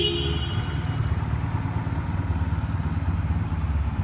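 Honda CM125 Custom's electric horn gives a short beep at the very start. The bike's air-cooled parallel-twin engine idles steadily underneath.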